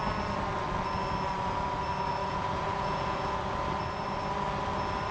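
DJI Phantom FC40 quadcopter's motors and propellers whining steadily in flight, heard from the drone itself. The pitch shifts up slightly near the end, and a faint short high beep repeats about once a second.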